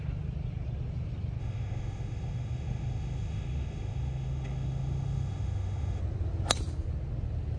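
A golf club strikes the ball off the tee once, about six and a half seconds in: a single sharp crack with a brief ring. A steady low rumble lies underneath.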